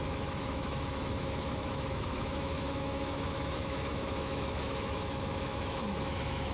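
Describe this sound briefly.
Ready-mix concrete truck's diesel engine running steadily.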